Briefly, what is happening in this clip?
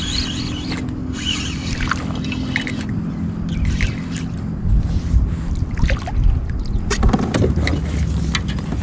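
Handling noises on a fishing kayak on the water.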